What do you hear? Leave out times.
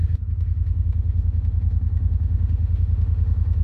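Honda sport ATV's engine running steadily with an even low pulse while it is ridden.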